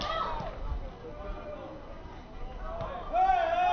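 Shouting voices on the football pitch. Near the end comes one long, high-pitched shout that rises and falls.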